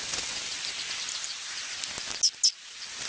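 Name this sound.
footsteps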